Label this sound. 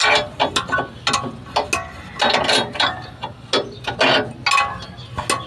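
ratchet wrench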